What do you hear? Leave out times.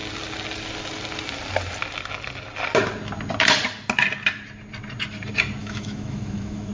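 Spoon and spatula working in a stainless steel pot of drained macaroni.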